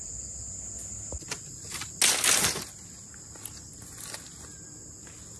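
Insects chirring steadily in a high, even drone. A little over two seconds in comes a sharp knock followed by a short rattle, and there are a few faint ticks.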